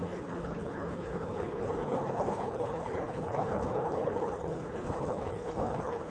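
Donzi ZR powerboat running under way: a steady engine drone mixed with a broad rushing noise, swelling slightly in the middle.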